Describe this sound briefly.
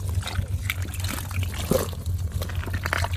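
Water splashing and trickling as hands scoop small fish and snails out of a shallow puddle on a spread fishing net, with many short, scattered clicks and splashes over a low steady hum.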